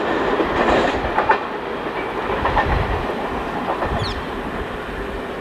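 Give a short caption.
Indian Railways passenger coaches passing close at speed, wheels clattering rhythmically over the rail joints, with a few steady tones sounding briefly over the rush.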